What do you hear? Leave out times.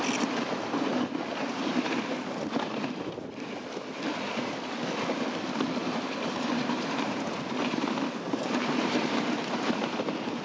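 Dog sled moving over packed snow behind a running team of huskies: a steady scraping hiss of the sled runners and the dogs' paws on the snow.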